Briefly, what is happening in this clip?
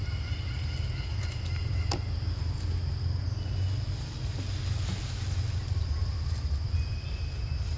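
Outdoor ambience: a steady high hum and low rumble.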